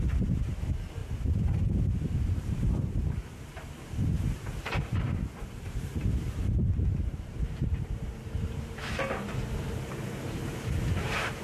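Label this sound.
steam locomotive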